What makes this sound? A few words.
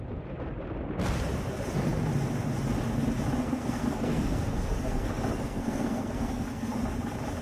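rumble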